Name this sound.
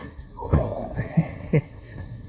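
beach ball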